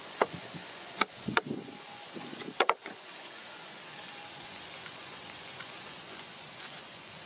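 Light, sharp clicks and taps from hands handling a clear plastic bottle, a pen and a plastic comb: about five in the first three seconds, then only a few faint ticks.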